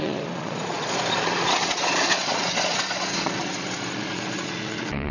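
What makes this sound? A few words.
go-kart engine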